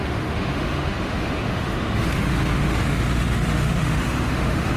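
VW T3 crew-cab pickup fire vehicle driving slowly past, its engine running with tyre and road noise, louder from about one and a half seconds in as it comes closest.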